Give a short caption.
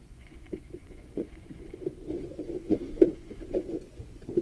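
Irregular low knocks and slaps on a small wooden boat, water lapping against the hull.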